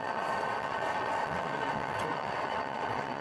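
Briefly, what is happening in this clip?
HO-scale model diesel locomotive and boxcar rolling slowly along the layout track: a steady running sound with a few steady humming tones.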